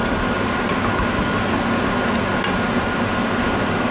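Wooden spoon stirring chicken and papaya in a metal pot, knocking against it three times with short sharp clicks, over a steady hiss.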